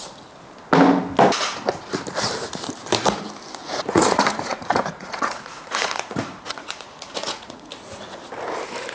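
Unboxing packaging being handled: plastic bags crinkling and cardboard and foam rustling, with irregular clicks and knocks. It starts with a sharp thump about half a second in, the loudest sound.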